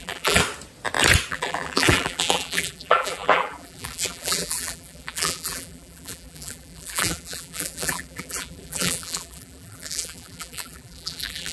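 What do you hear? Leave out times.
Soft, sticky slime squeezed and pulled apart by hand, making irregular crackles and sticky pops, with plastic containers handled now and then.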